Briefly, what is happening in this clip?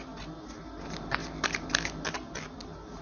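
A deck of tarot cards being shuffled by hand to draw a card.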